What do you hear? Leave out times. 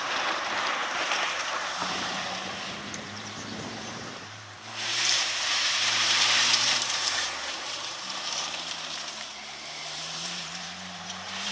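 Toyota Corolla hatchback race car driven hard on gravel: the engine revs rise and fall through the gears and corners.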